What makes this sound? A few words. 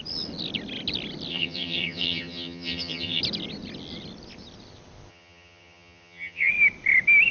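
songbird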